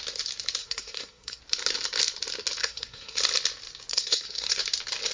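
Plastic candy bag crinkling on and off as it is handled and worked at to get it open.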